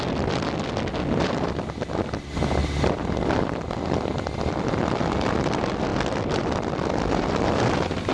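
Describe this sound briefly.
Wind rushing over the microphone of a camera on a moving motorcycle.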